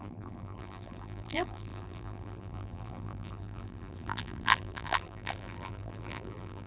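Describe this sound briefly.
A dog playing with a large hard egg-shaped toy ball, knocking and biting it.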